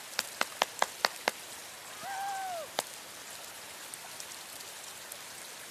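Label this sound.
ambient noise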